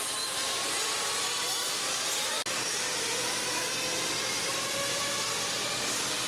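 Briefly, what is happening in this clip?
A pack of radio-controlled racing cars running on a dirt track, many high-pitched motors whining and rising and falling in pitch as they speed up and ease off.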